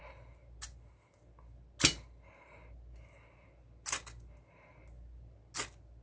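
Ferrocerium rod scraped hard with a ceramic striker, about five short, sharp rasping strikes a second or two apart, the loudest about one and a half seconds in, showering sparks onto duct tape.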